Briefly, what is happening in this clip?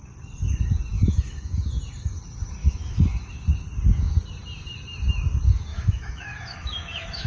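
Birds calling and chirping in repeated short note series, with domestic fowl such as chickens among them. Irregular low thumps and rumble run underneath.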